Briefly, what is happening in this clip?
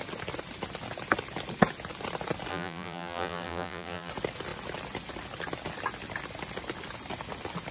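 Steady patter of rain mixed with food sizzling in a frying pan over a wood campfire.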